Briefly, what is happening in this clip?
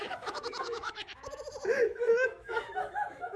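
Several people laughing hard in quick, pulsing bursts, with a woman shouting through the laughter.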